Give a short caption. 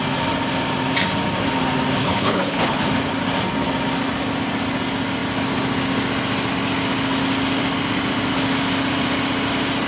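Tracked demolition excavator's diesel engine running steadily at close range with a constant hum, while its grapple works through the broken timber of a wooden building, giving scattered knocks and cracks.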